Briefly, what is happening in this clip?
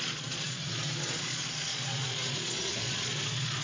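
N-scale model train running on the layout's track: a steady electric motor whir with the rattle of small wheels on the rails.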